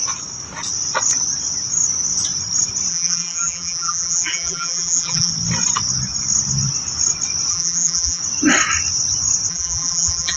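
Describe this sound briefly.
Steady, continuous high-pitched insect chorus, with scattered short chirps and a few sharp clicks.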